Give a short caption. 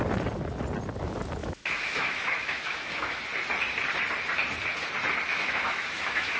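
Storm recordings joined by hard cuts. First, wind buffets the microphone with a deep rumble during a snowstorm.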